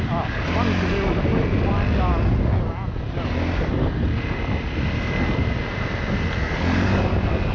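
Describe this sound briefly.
Dirt bike engine running under way, its revs rising and falling several times as the rider works the throttle and gears, over heavy wind noise on the helmet-mounted microphone.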